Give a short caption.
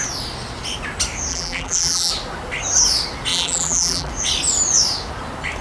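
A songbird singing.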